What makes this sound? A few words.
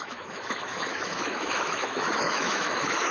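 water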